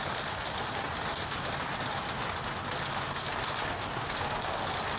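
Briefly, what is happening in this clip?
Steady rain from a thunderstorm hissing down, with scattered drops tapping sharply nearby.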